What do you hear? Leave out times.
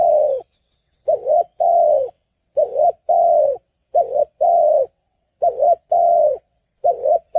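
Spotted dove cooing close to the microphone.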